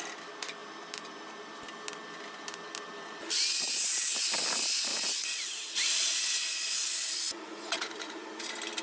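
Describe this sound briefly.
Metal workshop sounds in several cut-together stretches: quiet clicks and handling, and loud hissing bursts.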